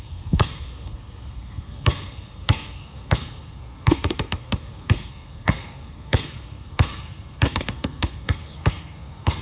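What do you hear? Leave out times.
A basketball being pounded hard on an asphalt court.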